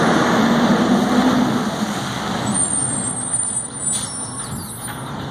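Automated side-loader garbage truck driving past and pulling away, its engine running loud at first and then fading. About two and a half seconds in there is a thin high squeal lasting about a second, typical of the truck's brakes.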